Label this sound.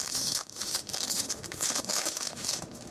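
foil wrapper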